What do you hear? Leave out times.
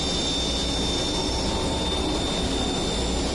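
CNC lathe running, its spindle turning a brass workpiece under the cutting tool.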